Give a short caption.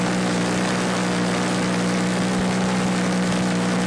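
Engine and propeller of a Hangar 9 Edge 540 radio-controlled plane running close to the microphone, over a steady rushing noise.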